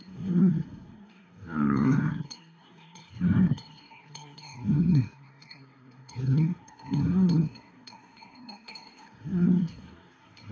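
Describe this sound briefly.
Cattle lowing in a long series of short calls that fall in pitch, over a steady ringing chime.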